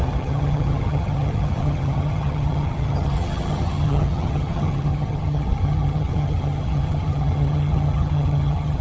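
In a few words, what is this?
bulldozer engine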